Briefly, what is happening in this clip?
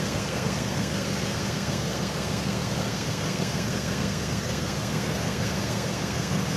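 Truck engine idling steadily under an even hiss.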